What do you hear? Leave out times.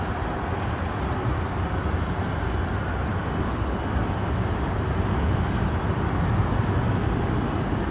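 Jet airliner engines heard from a distance at an airport.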